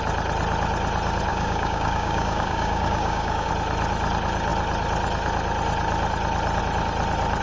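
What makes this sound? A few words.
tractor engine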